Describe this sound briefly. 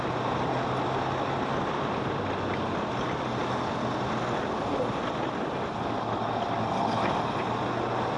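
Kawasaki motorcycle engine running under way, with a steady rush of wind and road noise; the engine's note holds and shifts between a few steady pitches as the rider changes speed.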